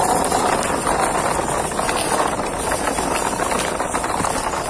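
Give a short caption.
Radio-controlled model truck's small electric motor and gearbox whirring as it drives, with the tyres rattling over rough concrete and gravel.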